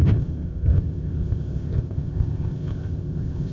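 A car driving along a road, heard from inside its cabin: a steady low rumble of engine and tyre noise.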